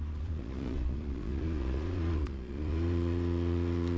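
Can-Am Maverick X3 turbo side-by-side's three-cylinder engine revving under load as the machine is driven over an obstacle: the revs climb, ease off briefly about two and a half seconds in, then rise again and hold.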